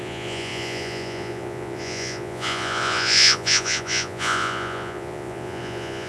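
A man breathing close by: a faint breath early on, then a louder breath in several short pulses about two and a half seconds in, over a steady faint hum.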